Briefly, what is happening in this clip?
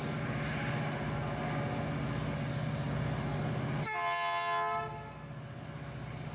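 Two EMD SD40 diesel-electric locomotives, each with a 16-cylinder two-stroke EMD 645 engine, pulling a freight train under power as it approaches. The deep engine drone grows steadily louder. Late on.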